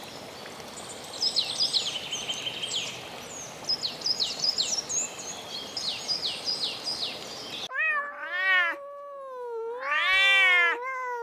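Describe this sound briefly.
Small birds chirping in repeated short high phrases over a steady outdoor hiss.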